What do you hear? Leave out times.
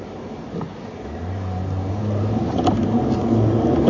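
Car driving in city traffic.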